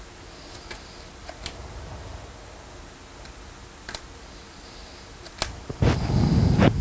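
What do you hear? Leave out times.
Baseball cards being flipped through by hand.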